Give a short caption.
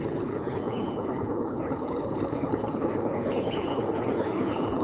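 Helicopter droning steadily overhead, a continuous rotor-and-engine noise.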